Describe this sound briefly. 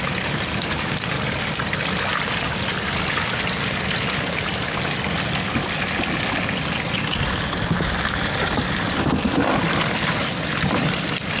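Floodwater running steadily, a trickling, streaming wash.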